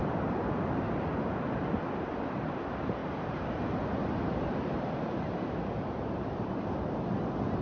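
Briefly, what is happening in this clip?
Ocean surf washing onto a beach.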